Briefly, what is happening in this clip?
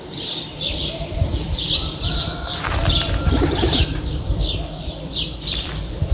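Small birds chirping continuously in quick, high, short notes, with pigeons cooing low and repeatedly underneath.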